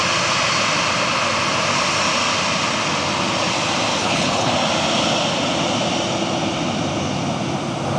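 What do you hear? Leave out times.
Jet airliner on approach, its engine noise growing steadily louder as it comes nearer.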